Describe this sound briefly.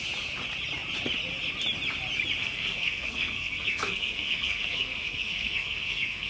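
A large flock of ten-day-old broiler chicks cheeping together.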